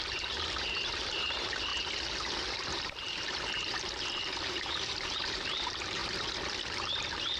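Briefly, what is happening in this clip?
Small forest stream trickling and splashing over stones in a steady wash of water.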